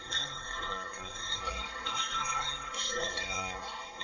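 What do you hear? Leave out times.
Wind chimes ringing, many overlapping tones that sustain and blend into one another.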